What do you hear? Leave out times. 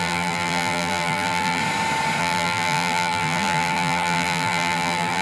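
Electric heat gun running steadily, its fan blowing with a constant whine, as it heats the face of a picture tube to loosen the bonded safety lens.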